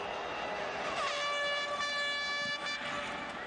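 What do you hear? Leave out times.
Stadium crowd noise.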